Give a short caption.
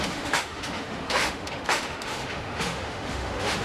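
Miniature steam locomotive pulling away.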